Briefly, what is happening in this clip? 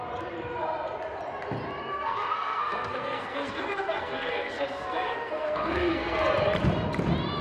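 Live court sound from a women's basketball game in a large arena: a ball bouncing on the hardwood, scattered knocks and voices calling out across the hall.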